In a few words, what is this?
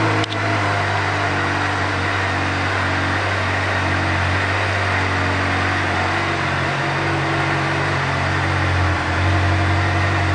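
motorcycle engine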